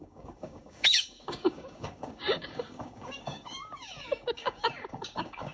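Blue Indian ringneck parakeet chattering, with a loud sharp squawk about half a second in, then quick clicks and high whistled calls.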